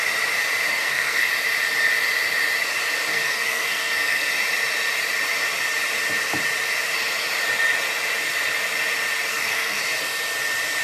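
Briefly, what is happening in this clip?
Handheld hot-air blower running steadily, warming carbon fiber vinyl wrap on a car door handle: a rushing of air with a steady high whine, and a few faint clicks.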